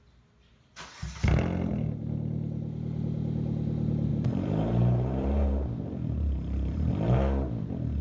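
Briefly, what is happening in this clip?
Ford Fiesta Mk7 engine heard through an HKS muffler.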